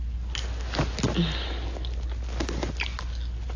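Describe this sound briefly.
Scattered clicks, crunches and rustles close to a phone's microphone as the phone is handled and moved about.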